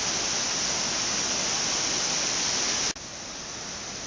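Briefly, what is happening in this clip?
Shallow cascades of water rushing over travertine terraces.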